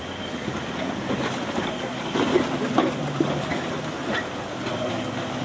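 A vehicle engine running, its low hum swelling and fading, with scattered knocks and clatter over a steady background noise.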